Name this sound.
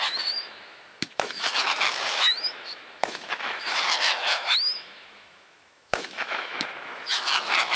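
fireworks cake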